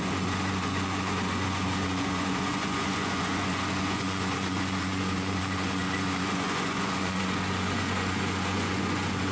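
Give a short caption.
Kubota rice combine harvester's diesel engine running steadily under load while it cuts and threshes rice, its pitch shifting slightly a few times.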